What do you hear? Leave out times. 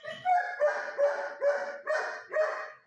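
Dog barking in three bouts of quick, repeated barks.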